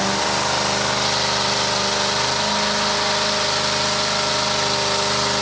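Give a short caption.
Lifted mud-bog truck's engine held at steady revs, loud and droning, as the truck churns slowly through deep mud.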